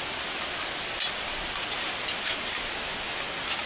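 Small metallic clicks and taps from a folding stainless steel wood stove's panels and pin being handled: one louder click about half a second in, then a few fainter ones scattered through.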